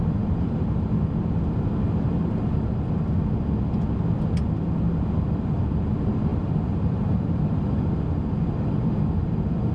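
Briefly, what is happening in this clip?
Airbus A340-600 flight-deck noise while taxiing after landing: a steady low rumble of the idling engines and air conditioning.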